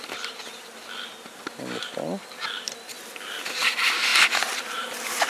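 Honey bees buzzing as a steady hum around an open hive, with a short burst of rustling about three and a half seconds in.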